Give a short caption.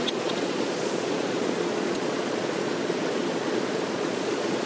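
Steady rush of running water, even and unbroken.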